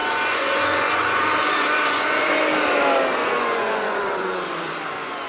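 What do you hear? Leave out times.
Bosch GHO 26-82 D electric hand planer running as it cuts a 45-degree bevel along the edge of a wooden door in one slow pass: a steady motor whine over the rasp of the blades shaving wood.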